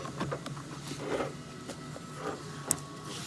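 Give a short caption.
Handling of a car's plastic interior trim and floor mat beside the centre console: scattered sharp clicks and knocks with rustling.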